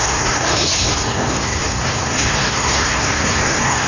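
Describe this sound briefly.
Tractor diesel engine running steadily at idle under a loud, continuous high hiss, with a few brief swells in the hiss.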